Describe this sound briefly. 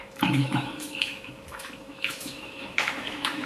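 Wet chewing and mouth sounds from a mouthful of seafood eaten close to the microphone, with scattered sharp lip smacks and clicks.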